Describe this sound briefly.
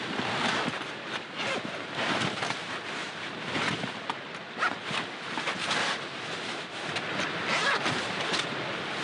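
Rustling and scraping of a fabric camp cot being handled and shifted on a ground sheet.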